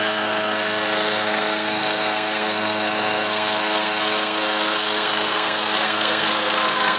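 Small engine running steadily at a constant speed, with a rushing whir over it.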